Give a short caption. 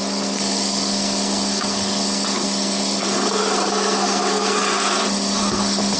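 A small electric motor runs with a steady hum.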